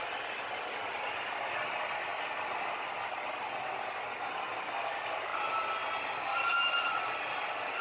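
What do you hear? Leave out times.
H0-scale model trains running over layout track: a steady rolling rumble of small wheels on rails and motor hum.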